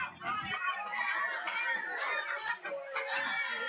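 Football crowd yelling and cheering, many voices overlapping at a steady, loud level.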